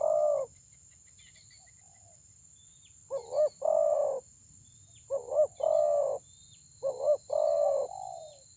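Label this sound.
dove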